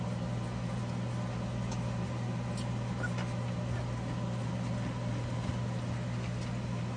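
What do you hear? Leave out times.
Steady low hum of a powerful electric fan running, with a few faint clicks.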